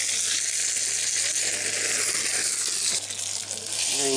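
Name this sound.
frying oil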